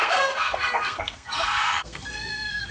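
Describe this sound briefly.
Chickens clucking and calling again and again, over a low steady hum.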